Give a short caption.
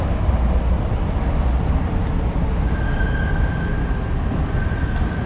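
Street ambience of road traffic: a steady wash of passing cars.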